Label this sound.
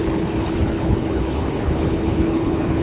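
jet airliner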